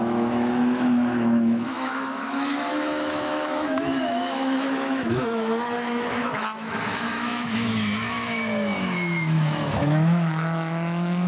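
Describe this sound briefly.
Racing car engines at high revs through a hairpin on a hill climb, pitch climbing and dropping repeatedly with gear changes and lifts, as several cars pass in turn.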